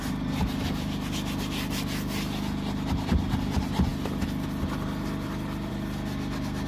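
Detailing brush scrubbing foaming cleaner into a car's door panel, a rapid rasping of bristle strokes that is strongest in the first couple of seconds. Two sharp knocks come about three and four seconds in, over a steady low hum.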